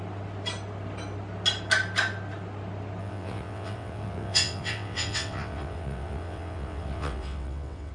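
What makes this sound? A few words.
spanner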